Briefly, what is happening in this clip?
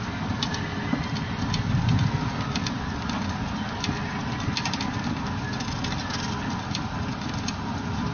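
Roborovski dwarf hamster scratching fast at the plastic wall of its cage: scrabbling claw clicks that come in several bursts over steady low background noise.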